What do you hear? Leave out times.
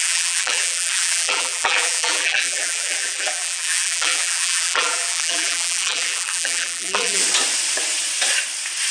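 Sliced pork belly sizzling in hot oil in a metal wok, stirred continuously with a metal spatula that scrapes and clicks against the pan over a steady frying hiss.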